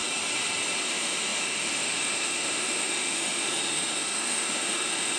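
Steady machinery noise from a running polypropylene mandrel extrusion line and its take-up winder: an even, high-pitched hiss with a few faint steady tones, unbroken throughout.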